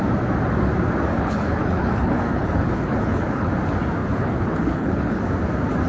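Steady rumble of traffic on a downtown city street.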